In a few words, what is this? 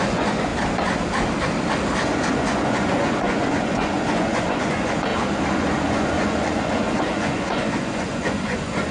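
train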